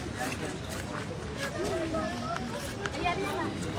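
People talking indistinctly, a low murmur of voices with no clear words.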